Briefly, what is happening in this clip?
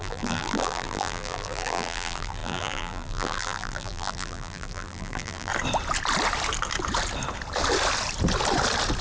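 Water splashing in irregular bursts as a hooked red drum thrashes at the surface beside a kayak and is scooped with a landing net.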